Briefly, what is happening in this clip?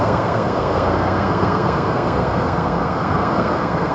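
Jet engines of an Airbus A320-214 (CFM56) heard from below as the airliner climbs out overhead.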